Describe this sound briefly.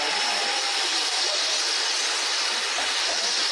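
Two pyrotechnic spark fountains spraying with a steady, even hiss.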